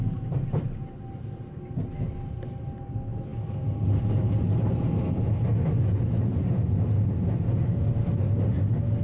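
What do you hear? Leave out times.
Haruka limited express electric train running, heard from inside the carriage: a steady low rumble of wheels on rail with a few brief clacks, and a steady whine that rises slightly in pitch before fading.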